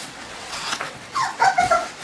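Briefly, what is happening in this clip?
Yorkiepoo puppies scrabbling and rustling through shredded-paper bedding as they play, with scattered small clicks.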